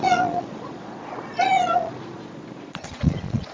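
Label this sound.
animal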